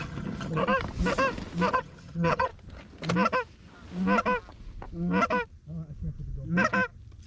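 Canada geese honking, about nine loud two-note honks at uneven intervals, each breaking from a low note up to a higher one.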